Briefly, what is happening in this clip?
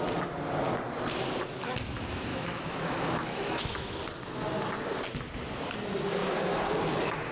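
Table tennis ball clicking sharply off the rackets and the table in quick, irregular hits during rallies, over a low murmur of voices in the hall.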